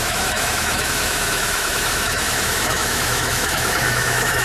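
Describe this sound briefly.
Nissan QR25DE 2.5-litre four-cylinder engine idling steadily while its cooling system is burped after a head gasket replacement.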